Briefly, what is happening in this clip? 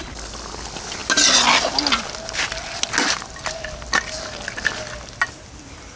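A utensil stirring goat head meat and ground spices frying in an aluminium pot, with sizzling and a few sharp knocks and scrapes against the pot.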